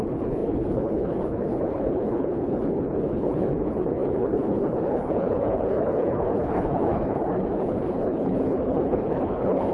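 A steady low rumble of noise, growing slightly louder. Near the end a low hum of two steady tones comes in.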